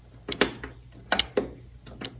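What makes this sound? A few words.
fuel solenoid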